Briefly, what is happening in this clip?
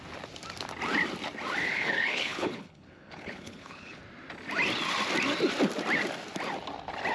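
Tall dry grass and brush rustling and crackling as someone wades through it on foot, in three bouts with short quieter gaps between.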